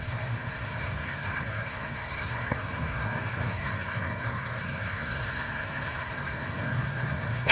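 Tap water running steadily from a sink faucet onto a puppy being bathed. Near the end a loud, high, voice-like sound begins, its pitch arching up and down.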